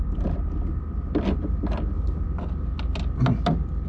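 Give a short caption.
Hand tools and fasteners clicking and clinking against metal in a car's engine bay while engine ground cables are unbolted. The strikes are short and scattered.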